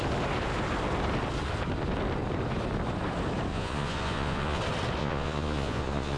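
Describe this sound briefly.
Go-kart engine running at speed on the track, its pitch rising and falling with the throttle, with wind buffeting the onboard microphone.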